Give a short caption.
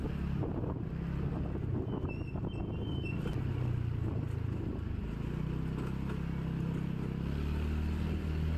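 Motorcycle engine running steadily under load on an uphill road.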